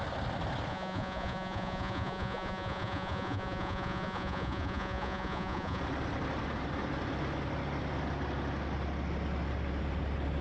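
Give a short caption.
Kenworth T800 semi tractor's diesel engine idling steadily.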